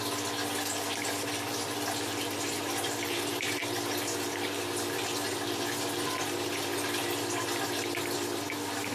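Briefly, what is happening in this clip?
Soldering iron pressed onto copper solder wick over tiny board pads, wicking off solder: faint crackling with scattered sharp ticks over a steady low hum.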